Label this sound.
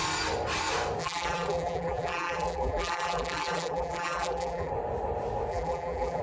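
scraping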